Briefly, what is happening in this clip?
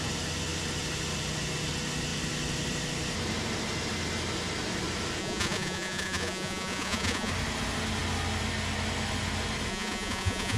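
Sawmill band saw cutting through a large teak log: steady, continuous machine noise with a motor hum underneath and faint tones that drift slightly up and down.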